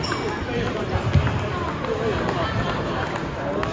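Table tennis rally: the ball ticking sharply off the paddles and table, over a steady babble of voices in a large gym hall, with one louder low thump about one and a half seconds in.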